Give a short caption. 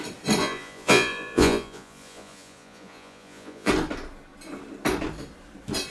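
Irregular knocks and clatters, a few with a brief ringing tone, as a Starlink dish on its tripod is worked out through a roof window, bumping against the window frame and roof tiles.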